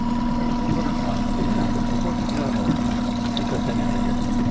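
Boat motor running steadily as the boat trolls, a constant even hum over a low rumble.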